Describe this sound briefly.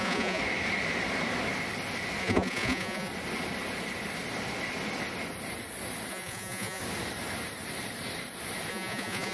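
Tokaido Shinkansen high-speed train passing at speed.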